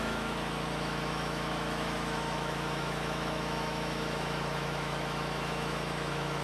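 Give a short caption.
Portable band sawmill's gas engine running steadily.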